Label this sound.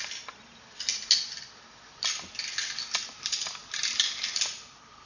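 ball maze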